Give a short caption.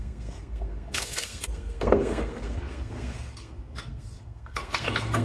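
Close-up handling sounds of small household products and their packaging: irregular taps, clicks and rustles.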